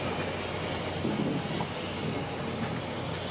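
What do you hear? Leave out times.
C11 steam tank locomotive rolling slowly with a brake van in tow, a steady rumble of the running gear on the rails, broken by a few short hisses.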